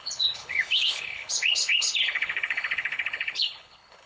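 Bird chirping: a few short chirps rising in pitch, then a rapid trill of about a dozen notes a second that stops shortly before the end.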